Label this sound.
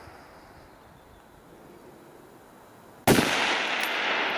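rifle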